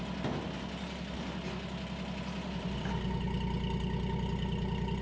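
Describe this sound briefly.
1968 Toyota FJ40 Land Cruiser's F-series inline-six running just after a cold start.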